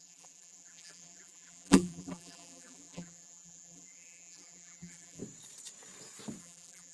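Steady high-pitched drone of insects, like crickets or cicadas, with one sharp loud knock about two seconds in and a few fainter knocks and rustles scattered after it.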